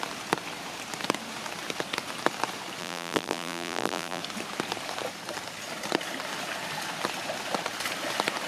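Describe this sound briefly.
Rain falling on shallow floodwater: a steady hiss scattered with many sharp drop and splash sounds, along with macaques splashing through the water.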